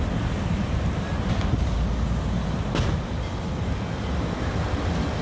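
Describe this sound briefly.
Fire engine's diesel engine running steadily, a constant low rumble, with a few short sharp knocks.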